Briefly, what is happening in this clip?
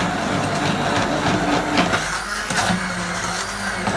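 Electric hand blender running in a stainless steel pot, puréeing hot carrot and coriander soup, with a steady motor hum.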